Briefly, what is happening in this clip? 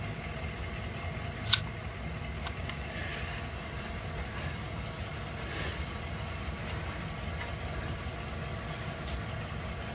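A steady machine hum.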